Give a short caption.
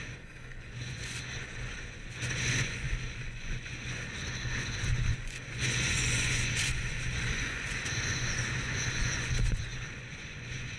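Wind rushing over the microphone of a skier's action camera during a fast downhill run, mixed with skis scraping over hard-packed snow.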